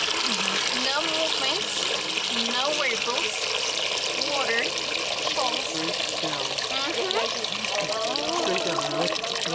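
Water draining out of a stainless-steel sink basin through its plug hole: a steady rush of running water.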